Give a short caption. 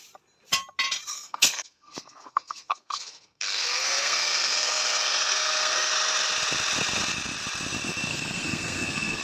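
A run of sharp, irregular clicks.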